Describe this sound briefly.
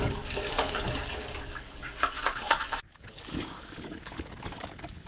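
Water running and trickling, with small clicks and knocks of things being handled.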